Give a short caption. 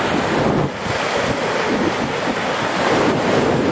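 Small surf breaking and washing up a sandy beach, a steady rushing wash that swells and ebbs as each wave comes in.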